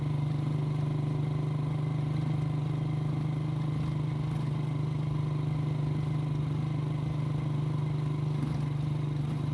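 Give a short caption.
Motorcycle engine running steadily while riding along, an even low hum with no change in speed.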